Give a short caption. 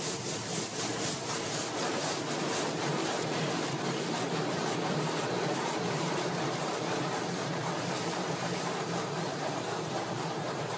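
Automatic car wash working over a car, heard from inside it.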